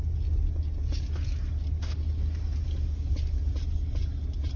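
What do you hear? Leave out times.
A vehicle driving over rough grassy ground, heard from inside its cabin: a steady low rumble with scattered sharp clicks and rattles.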